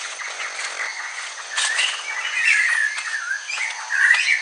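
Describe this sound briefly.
Birds chirping and calling on all sides, with a steady high drone of crickets behind them and occasional sharp clicks of footsteps.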